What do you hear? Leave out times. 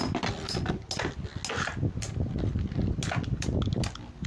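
Metal-wheel Beyblade spinning tops whirring in a plastic stadium, clattering against each other and the stadium walls with many sharp clicks of collision.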